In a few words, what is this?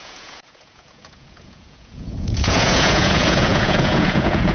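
thunderstorm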